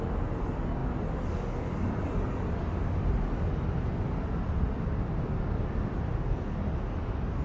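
Steady low rumble of city traffic and street ambience, with no distinct events standing out.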